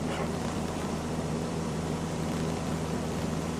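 Steady drone of a high-wing single-engine light plane's engine and propeller, heard from inside the cabin. The pilot says it is short of power and unable to climb.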